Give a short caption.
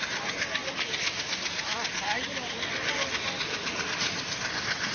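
Passenger train coaches running, heard from an open doorway.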